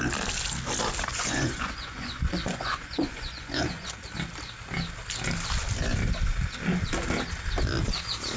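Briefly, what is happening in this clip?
Piglets grunting over and over in short, quick grunts.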